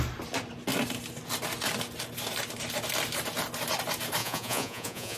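Brown paper mailer bag being torn open and handled, an irregular run of paper crinkling and crackling.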